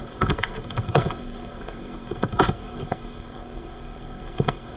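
Computer keyboard being typed on in short bursts: a few sharp key clicks, with a louder keystroke just over a second in and another a little past halfway, then more near the end.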